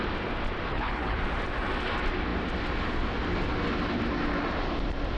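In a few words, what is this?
jet airliner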